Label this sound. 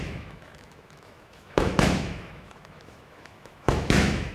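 focus mitts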